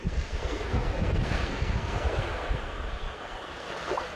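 A gust of wind buffeting the microphone over the wash of small waves at the water's edge on a sandy beach; it comes up suddenly just after the start and eases off near the end.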